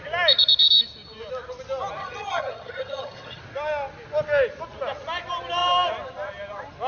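A referee's whistle blown once, a short shrill blast about half a second in and the loudest sound. Around it, players and spectators shout and call out on the pitch.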